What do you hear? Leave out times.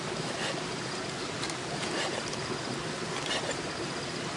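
A large cleaver slicing cooked pork on a wooden chopping board.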